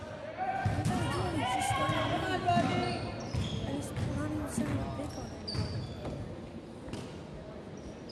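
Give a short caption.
Basketball bouncing on a gym's hardwood floor, with players and spectators calling out, all echoing in a large gymnasium.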